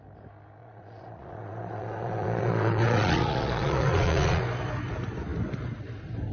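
Two sport quads, a Yamaha Raptor and a Honda TRX250, racing at full throttle toward and past, their engines growing louder on the approach, loudest as they go by about two and a half and three and a half seconds in, then fading as they pull away.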